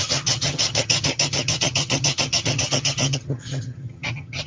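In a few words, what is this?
marker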